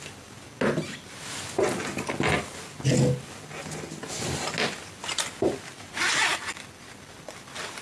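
Handling noises: a string of short clicks, knocks and rustles as small objects are set down and picked up, with one run of rustling near the end.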